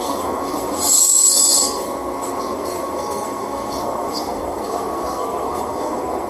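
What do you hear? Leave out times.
Diesel multiple-unit train standing at the platform, its engine idling with a steady hum.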